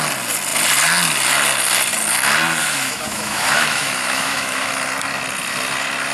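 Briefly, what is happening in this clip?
The GP 123 engine of a large RC Extra aerobatic model plane and its propeller.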